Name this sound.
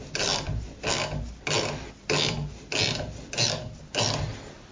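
ratchet wrench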